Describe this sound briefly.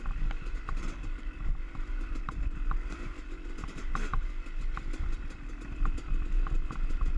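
Yamaha YZ250 two-stroke dirt bike engine, revving up and down continually as it is ridden along a rough trail, heard from a helmet-mounted camera. Frequent knocks and rattles from the bike come through.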